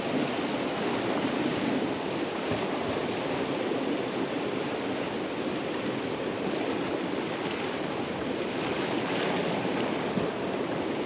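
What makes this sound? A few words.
water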